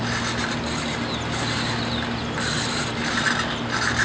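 Small RC hobby servos of a pan-tilt camera mount whirring in short spurts, each under half a second and about one a second, as they swing the pilot head left, right, up and down, over a steady low hum.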